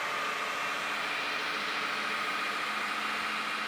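Ninja Professional 1500-watt blender's motor running steadily on its dough setting, mixing flour and warm water into pizza dough, with a steady high whine.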